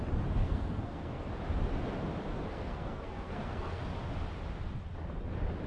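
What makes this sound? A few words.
ocean waves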